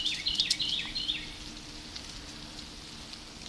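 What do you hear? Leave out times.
Bicycle rolling along a paved trail: a steady low hum and rumble with scattered light ticks.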